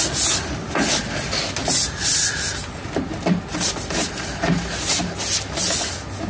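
Hands pressing and rubbing on a black sheet-metal split stovepipe as it is pushed down into an oval to work the seam's slot into its channel, with scattered light clicks.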